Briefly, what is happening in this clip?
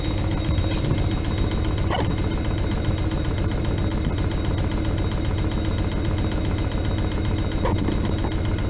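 Privileg Dynamic 6610 CN front-loading washing machine running mid-cycle with water in the drum: a steady hum, with a few sharp clicks or knocks.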